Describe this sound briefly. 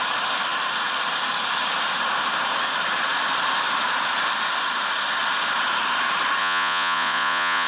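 Eurocopter EC135 helicopter running on the ground with its main rotor turning: a steady turbine whine and hiss.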